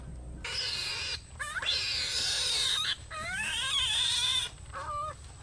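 An animal squealing in three harsh, loud calls with wavering pitch, starting about half a second in, followed by a short, weaker call.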